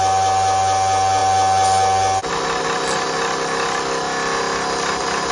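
Electric motor spinning a magnet-studded disc, running with a steady hum and a high whine. About two seconds in, the sound cuts abruptly to a slightly different steady motor hum with more hiss.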